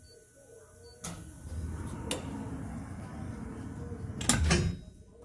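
James Engineering MAX deburring machine moving a helicopter ring gear on its fixture: a low mechanical rumble starts about a second in with a sharp click, another click follows, and a louder clatter near the end before it dies away.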